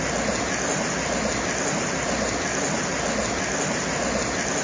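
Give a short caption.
Steady rush of a swollen, muddy river in flood after heavy rain, an even, unbroken hiss of fast-flowing water.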